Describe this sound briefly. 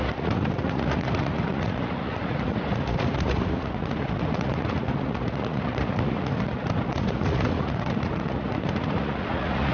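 Professional aerial fireworks display in a heavy barrage, many shells bursting at once: rapid, overlapping bangs and pops with no let-up.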